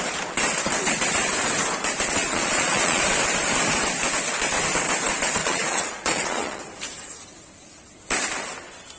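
Firecrackers going off on the street in a fast, dense run of crackling pops that stops about six seconds in. One more loud bang comes about eight seconds in and dies away.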